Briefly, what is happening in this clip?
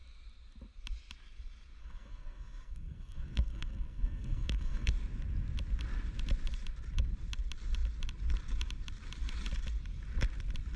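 Skis sliding and scraping over snow during a downhill run, with wind buffeting the microphone as a heavy low rumble. The scraping swells and fades with the turns.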